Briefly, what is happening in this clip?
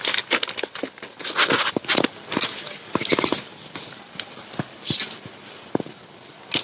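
Hands working through loose potting soil and pulling rooted horsetail (water bamboo) clumps apart.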